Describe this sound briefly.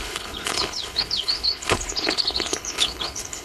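A digging hoe biting into earth and roots.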